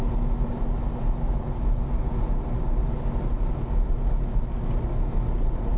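A car's engine runs steadily at about 3,500 rpm in fourth gear at around 80 mph, heard from inside the cabin with heavy wind and road noise. The engine note holds even, with no revving up or down.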